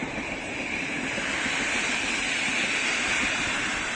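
PKP Intercity passenger coaches passing at speed: a steady rushing noise of wheels on the rails that swells through the middle and begins to fade near the end as the last coach goes by.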